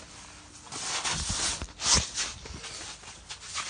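Rustling and a few knocks from people handling a freshly landed catfish and shifting in heavy winter clothing, starting about a second in and loudest about two seconds in.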